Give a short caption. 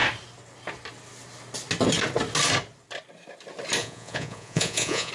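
Kitchen utensils and dishes clattering on a counter as things are picked up, moved and set down: irregular clusters of clinks, knocks and scrapes, over a faint low steady hum.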